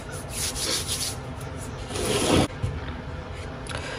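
Hands rubbing and smoothing glued fabric down onto a hardcover book cover: a few faint brushing strokes, the loudest about two seconds in.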